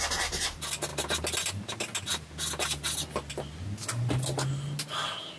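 Felt-tip marker writing a word on a paper easel pad: a quick run of short, faint strokes that stops about five seconds in.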